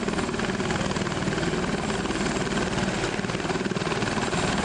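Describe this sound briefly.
Turbine helicopter running steadily on the ground, a continuous loud engine and rotor noise with no change in pitch.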